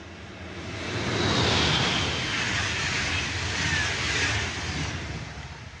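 DB Intercity 2 double-deck train, hauled by a class 146.5 electric locomotive, passing at speed. The rush of wheels on rail swells about a second in, carries a high tone that falls in pitch, then fades as the train goes away.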